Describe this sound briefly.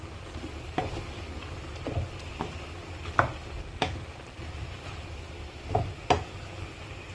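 Wooden spatula stirring liver, onion and tomato in a nonstick frying pan over a steady faint sizzle, with irregular sharp knocks and scrapes of the spatula against the pan.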